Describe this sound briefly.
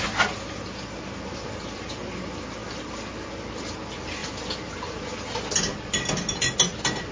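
Dishes and utensils clinking and knocking while being washed at a kitchen sink and loaded into a dishwasher rack.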